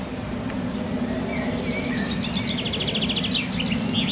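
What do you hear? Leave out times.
Small songbirds chirping on and off over a low, steady background rumble.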